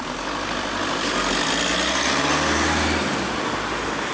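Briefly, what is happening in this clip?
A car pulling away and driving off.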